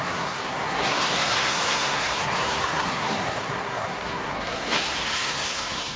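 Wind and heavy seas: a steady rush of breaking waves and wind noise, fading away over the last couple of seconds.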